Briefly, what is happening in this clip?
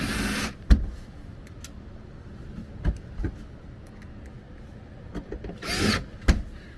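A residential indoor air handler running with a steady hum, over clicks and knocks of equipment being handled.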